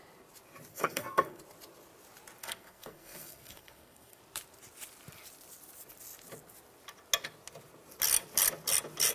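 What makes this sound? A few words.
ratchet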